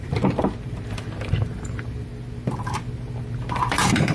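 Scattered light clicks and knocks of tools and a multimeter being handled and set down on a repair bench, the loudest cluster near the end, over a steady low electrical hum.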